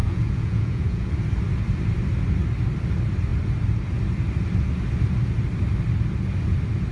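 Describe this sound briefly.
Boeing 777-200ER cabin noise on approach with flaps extended: a steady, even low rumble of engines and airflow heard inside the cabin from a window seat beside the wing.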